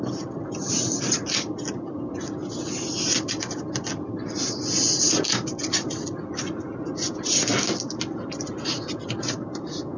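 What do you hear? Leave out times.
Wooden barbecue skewer dragged along the score lines of foam board to open the scored cuts.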